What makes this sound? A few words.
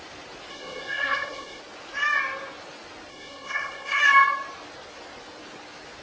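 cat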